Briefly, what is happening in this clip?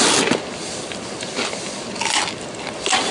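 A person eating loudly on purpose: sharp, crunchy bites and chewing at an irregular pace, some crunches much louder than the rest.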